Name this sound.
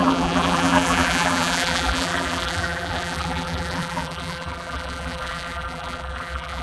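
wheel loader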